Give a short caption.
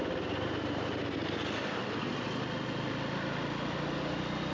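Motorbike engine running while being ridden, its pitch stepping up and down several times as the throttle and speed change.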